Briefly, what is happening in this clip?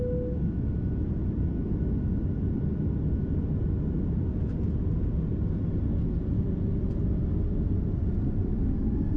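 Steady rumble of a Boeing 737-800 jet airliner heard from inside the cabin.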